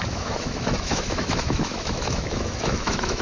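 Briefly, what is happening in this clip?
Mountain bike descending a dirt forest trail: steady wind rumble on the microphone, with the tyres crunching over the dirt and the bike rattling and knocking over bumps throughout.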